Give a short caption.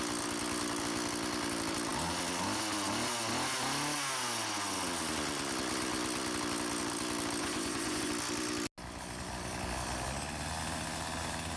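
Craftsman 32cc two-stroke string trimmer engine on its first run after new fuel lines.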